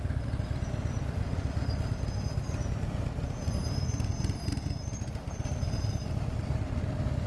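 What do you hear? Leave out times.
Slow-moving street traffic of parade vehicles, trucks and cars, giving a steady low engine and road rumble.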